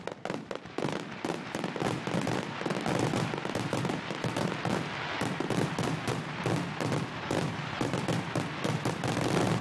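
Aerial fireworks display going off in a dense barrage: rapid, overlapping bangs and crackles with no let-up, growing louder near the end.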